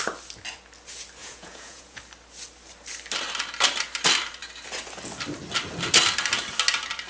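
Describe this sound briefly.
Bursts of rapid light clicking and clattering as a dog noses at and knocks a baby's plastic spinning-top toy, with quieter pauses between the bursts.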